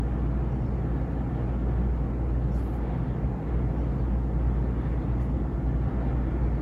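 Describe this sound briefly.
36-inch CEC Georgian ceiling fan (model 303D) running steadily: a low motor hum under the even rush of air from its four blades.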